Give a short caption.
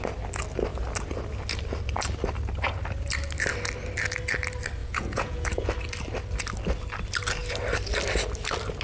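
Close-miked eating by hand: wet chewing with many sharp mouth clicks and smacks as boiled pumpkin and a handful of dal and rice are eaten.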